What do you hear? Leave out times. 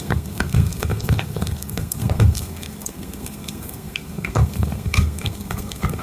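Miniature dachshund gnawing a dental bone chew toy held in its front paws.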